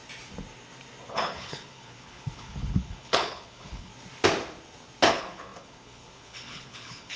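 A few sharp knocks and clatters as a butcher handles a piece of beef and works a knife on the cutting table, with a duller thud about three seconds in; the loudest knocks come near the middle.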